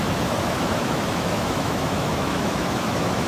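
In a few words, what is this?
surf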